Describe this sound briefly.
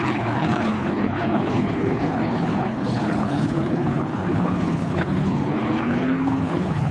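A pack of BriSCA F1 stock cars' V8 engines racing, revving up and down as they pass through the bends of a shale oval.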